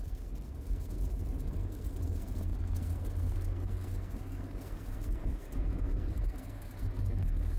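Car driving, heard from inside the cabin: steady low engine and road noise.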